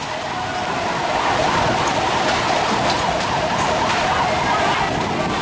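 A vehicle siren wailing, its pitch wavering up and down, over loud, dense street noise. The sound builds over the first second, then holds steady.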